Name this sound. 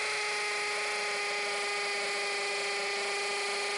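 hammer drill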